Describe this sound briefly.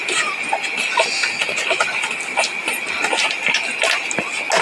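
One-week-old schnauzer puppies suckling at their mother.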